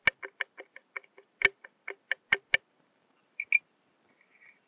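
Rapid clicking knocks from a worn suspension drop-link ball joint being rocked by hand, the play in the joint knocking about four or five times a second with a few louder strikes, then two last clicks. The knock is the sign of a worn drop link that needs replacing.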